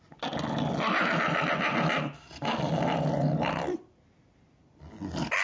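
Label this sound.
dog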